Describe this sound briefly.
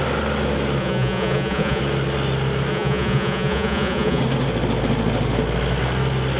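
Carlton 7015 stump grinder running at work, its cutter wheel grinding through a stump and soil. The engine runs steadily, its note shifting up and down now and then.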